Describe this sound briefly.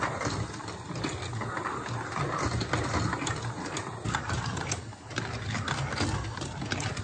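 Marbles rolling and clattering through a plastic GraviTrax marble run: a steady, dense stream of clicks and rattles, with louder knocks now and then.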